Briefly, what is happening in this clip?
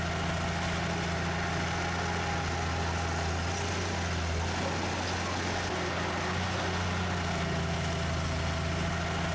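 Heavy diesel engine of a bulldozer running steadily and loud.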